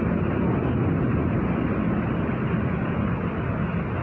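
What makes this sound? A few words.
rumble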